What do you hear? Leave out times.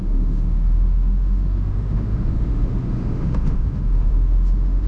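Steady low rumble of a Maruti Suzuki Swift Dzire being driven: road and engine noise.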